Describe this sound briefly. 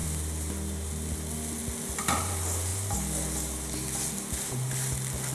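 Sugar with orange and lemon zest sizzling in a stainless steel sauté pan as it caramelizes on the gas flame, with a metal fork stirring and scraping across the pan bottom, a few scrapes standing out.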